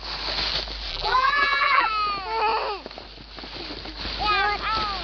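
Thin black plastic bag crinkling and rustling as it is torn off a cardboard toy box, with high-pitched voices calling out several times over it.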